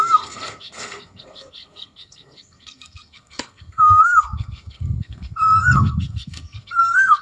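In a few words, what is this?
bird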